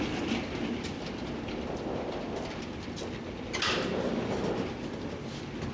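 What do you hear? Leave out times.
Metal roller shutter door rattling as it rolls up.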